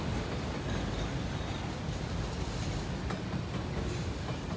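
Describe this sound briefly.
Heavy loaded autorack freight train rolling past, with a steady low rumble of cars on the rails.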